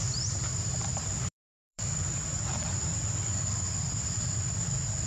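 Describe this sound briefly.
Steady high-pitched insect drone over a low rumble, with scattered short chirps and a few faint clicks.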